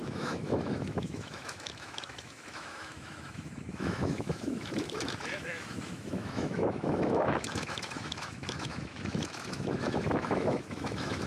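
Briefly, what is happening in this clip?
Wind buffeting an action camera's microphone as a mountain bike descends a dusty dirt flow trail at speed, with tyres rolling over dirt and loose rock and the bike rattling.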